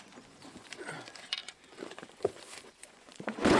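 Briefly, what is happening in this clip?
Clattering and rustling as a plastic storage crate is pulled out of a vehicle storage locker and handled.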